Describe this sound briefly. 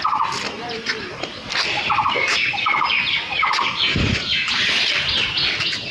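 Birds chirping.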